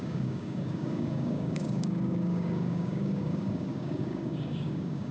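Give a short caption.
Steady low background rumble.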